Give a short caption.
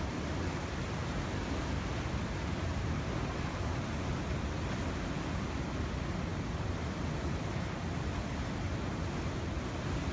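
The Tanaro river in flood, bursting its banks and rushing through the streets: a steady, unbroken rush of fast-moving floodwater.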